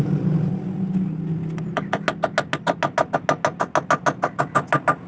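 A fast, even run of sharp metallic clicks, about nine a second for about three seconds, from a hand tool working at the centre of a Fiat 640 tractor's flywheel. Under it is a low steady hum, strongest in the first two seconds.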